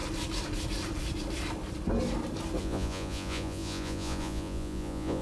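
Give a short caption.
Silicone spatula stirring and scraping a thick butter-and-flour roux around an enamelled cast-iron pan, with the roux softly sizzling as it cooks. A steady low hum sits underneath.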